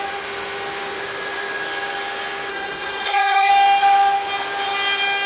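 CNC router spindle whining at a steady high pitch as its bit cuts grooves into a wooden panel. The whine grows louder and brighter about three seconds in.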